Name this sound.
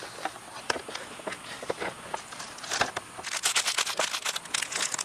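snack packaging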